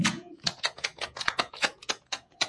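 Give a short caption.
Dust-removal sticker dabbed repeatedly against a phone's glass screen to lift dust before a screen protector goes on.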